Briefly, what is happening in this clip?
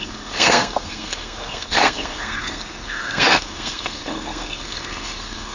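Sloth bear feeding on termites through its snout.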